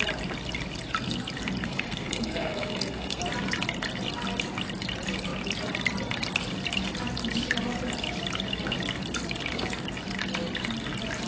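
Small tabletop cement waterfall fountain running: water trickling from its spouts and splashing into the basins below, with many small drips and plinks over a steady trickle.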